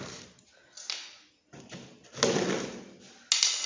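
Large cardboard shipping box being handled and shifted, with a few thuds and scrapes of cardboard and packing tape, the loudest about two and a half seconds in.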